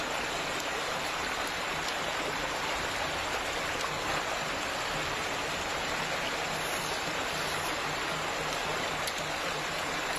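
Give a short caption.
Shallow river rushing steadily over rocks, with a few faint clicks over it.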